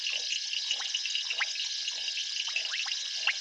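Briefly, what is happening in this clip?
Dense night chorus of calling frogs and insects: a steady high-pitched trilling made of many fast clicks.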